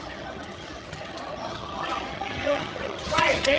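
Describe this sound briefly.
Boxing match: shouting from ringside and sharp smacks of gloved punches landing.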